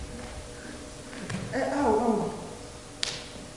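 A wordless human vocal sound, a moan that rises and then falls in pitch, about halfway through, followed by one sharp click near the end.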